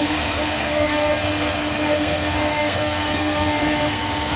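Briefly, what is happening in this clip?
A CNC router's GDF53 high-speed spindle carving a relief into a wooden panel: a steady high whine over the noise of the bit cutting wood, with a few lower tones that come and go.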